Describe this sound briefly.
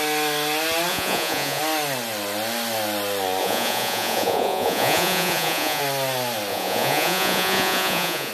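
Chainsaw mounted in an Alaskan chainsaw mill, ripping a slab off a mulberry log at full throttle.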